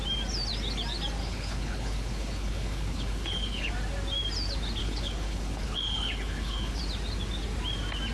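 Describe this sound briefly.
Male Oriental magpie-robin singing: a continuous run of short, clear whistled notes that sweep up and down in pitch, over a steady low background rumble.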